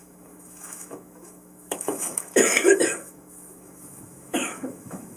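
A person coughing and clearing the throat a few times, the loudest cough about halfway through.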